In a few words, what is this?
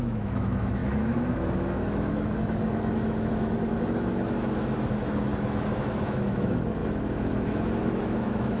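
truck engine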